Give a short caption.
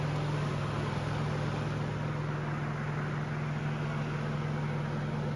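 Stiga Park Pro 16 ride-on mower's two-cylinder Vanguard engine running.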